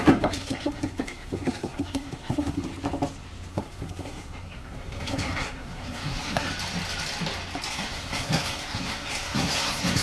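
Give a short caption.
Three-month-old poodle puppy panting.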